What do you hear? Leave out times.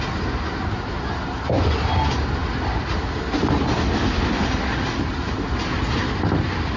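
Tobu Tojo Line electric train running at speed.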